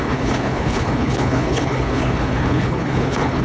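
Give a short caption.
Chef's knife dicing green beans on a plastic cutting board: quick, irregular knife taps against the board. A steady low hum runs underneath.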